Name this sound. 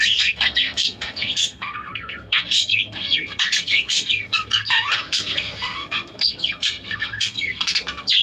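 budgerigar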